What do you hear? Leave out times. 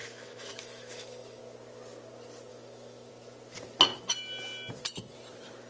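A steel ruler and a half-moon leather head knife clinking and tapping on a work table, with a few short ringing metal clinks.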